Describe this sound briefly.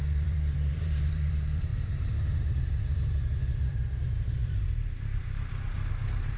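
A car being driven: a steady low engine drone with road noise.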